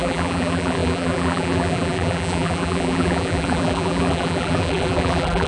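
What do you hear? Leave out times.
Hankyu electric train pulling out of the platform: a steady low hum with the noise of the cars, growing louder as it gathers speed and passes close by.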